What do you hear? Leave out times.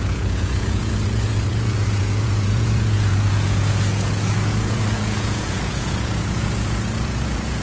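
Electric pump of a battery-powered Ryobi backpack sprayer humming steadily while its wand sprays liquid fertilizer.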